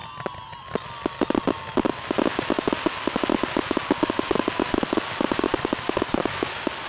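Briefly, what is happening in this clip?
Pyrotechnics crackling and popping in a dense, continuous stream of sharp cracks, growing busier in spells. A steady aircraft engine note runs underneath.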